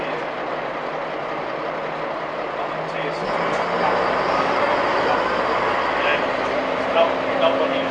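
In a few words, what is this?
bus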